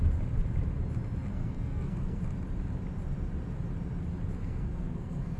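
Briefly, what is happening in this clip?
Low, steady rumble of a car driving, heard from inside the cabin: engine and tyre noise on the road.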